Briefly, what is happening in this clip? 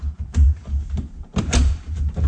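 Porsche 997 center-console plastic trim panel being worked and pulled free by hand: a string of irregular thunks, knocks and clicks as the panel and its trim clips are pried loose.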